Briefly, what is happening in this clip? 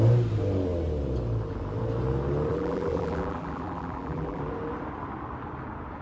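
Subaru WRX STI's EJ20 turbocharged flat-four, freshly rebuilt with HKS forged pistons, pulling away and accelerating, its revs climbing several times. The sound fades steadily as the car drives off.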